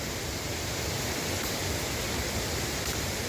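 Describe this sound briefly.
A river swollen by heavy rain rushing steadily below, with a few sharp snaps of twigs and debris under footsteps scattered through.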